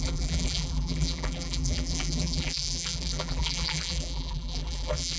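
A thin stream of water trickling from a water-filter faucet, with irregular drips and small splashes as a cat laps at it.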